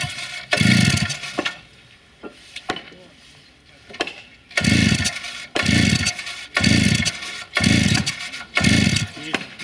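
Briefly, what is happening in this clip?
Stihl two-stroke cut-off saw being pull-started.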